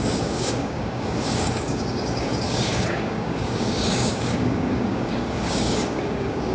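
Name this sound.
hairbrush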